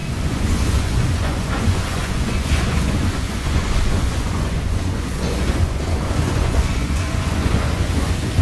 mystery sound from dance workshop